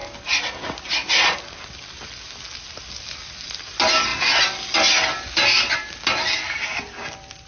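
Metal spatula scraping across a hot Blackstone steel griddle top, with sizzling food. A couple of strokes come near the start and a run of strokes follows from about four seconds in.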